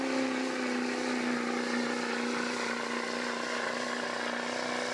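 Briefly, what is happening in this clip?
Diesel pickup truck engine at high revs under full load, pulling a weight-transfer sled.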